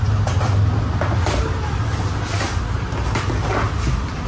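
Cardboard box of a speaker being pulled and pried open by hand: a few faint scrapes and taps, then a sharper knock near the end, over a steady low hum.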